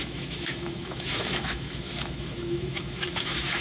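Paper pages and inserts of a handmade journal being turned and handled: faint rustles, a sharp little click about two-thirds of a second in, and a few light ticks near the end.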